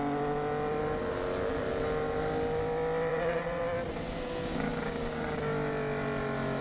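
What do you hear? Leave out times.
Yamaha MT-09's three-cylinder engine heard while riding, with wind noise.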